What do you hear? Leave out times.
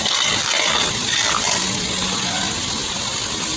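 Metal spatula stirring green mussels in a steel pan, the shells clinking and clattering against the metal over a steady sizzle.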